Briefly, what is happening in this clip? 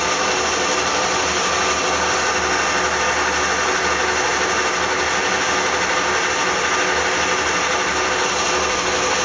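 Metal lathe running steadily with a gear whine, turning a finishing pass on a cast aluminium bar.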